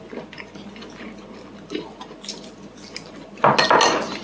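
Light clicks of plastic training chopsticks against a plastic divided plate, then a louder clatter of tableware about three and a half seconds in and a single sharp knock near the end.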